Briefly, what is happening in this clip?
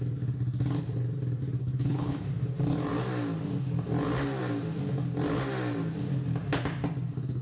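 Honda Grom's 125 cc single-cylinder engine running through an M4 exhaust with its baffle removed, idling steadily.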